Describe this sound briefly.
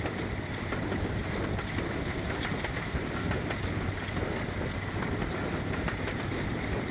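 Diesel locomotive working steadily as it hauls a moving train, heard close by from the coach behind it, mixed with continuous wheel and rail noise from the running train.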